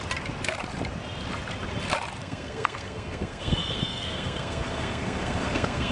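Water poured and sloshed from a steel mug into a glass, with a few sharp clinks, over steady street traffic noise and a couple of brief high horn toots around the middle and near the end.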